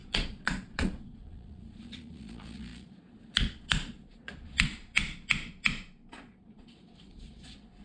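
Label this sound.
tapping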